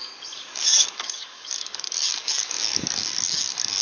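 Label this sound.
fishing reel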